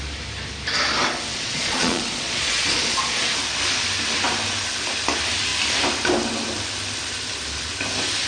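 Boiled chickpeas frying in spiced masala in an aluminium kadai, sizzling steadily from about half a second in, while a steel spatula scrapes the pan and turns them over every second or so. This is the sauté-until-dry (kosha/bhuna) stage of the masala.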